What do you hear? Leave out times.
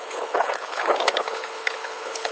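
Hand work on a car's front steering and suspension from underneath: irregular metal clanks, knocks and scrapes of tools and parts.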